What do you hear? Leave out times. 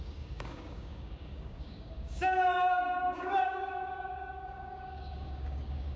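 Scouts' marching drill on a tiled hall floor: a few sharp boot stamps.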